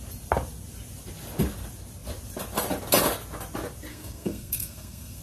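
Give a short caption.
Salad spoons clinking and knocking against a bowl while a shredded cabbage, onion and cucumber salad is tossed: irregular clinks.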